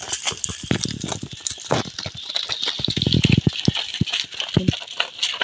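Live scaly fish thrashing inside a green collapsible mesh net trap as it is handled, an irregular patter of slaps and knocks with a few heavier thuds, over a steady high hiss.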